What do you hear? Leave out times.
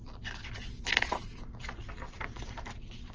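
Pages of a small paper booklet being turned and handled: soft, scattered paper rustles and ticks.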